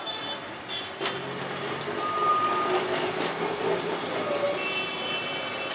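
Calcutta Tramways tram passing close by on its street track: a steady rumble and hum with thin, high whining tones over it, and one sharp click about a second in.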